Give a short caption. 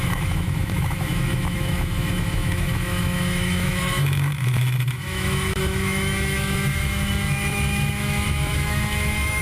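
Spec Miata race car's four-cylinder engine running hard, its note slowly rising in pitch as it accelerates.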